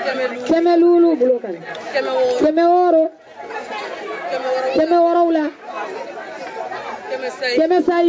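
A woman's voice over a PA microphone, calling out in drawn-out, chanted phrases that hold steady pitches, with crowd chatter underneath.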